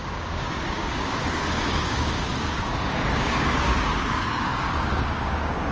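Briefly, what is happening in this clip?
Street traffic: car engine and tyre noise that grows steadily louder as a vehicle comes closer.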